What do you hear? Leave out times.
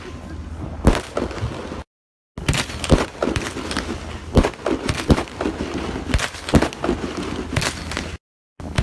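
Consumer firework cake firing.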